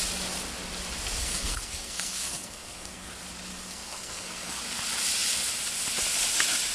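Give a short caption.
Skis hissing and scraping over packed snow as a skier carves turns, loudest in two long stretches.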